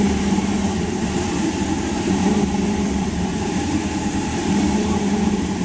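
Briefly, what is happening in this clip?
V8 Supercar engine running loud and steady.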